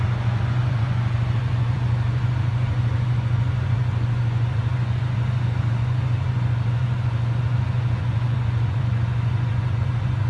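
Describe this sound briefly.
Light aircraft's engine and propeller droning steadily, heard from inside the cockpit as a loud, even low hum.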